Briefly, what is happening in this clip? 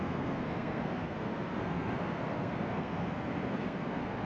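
Lava Falls, a big Colorado River rapid running at about 16,600 cfs, gives a steady, loud rush of whitewater.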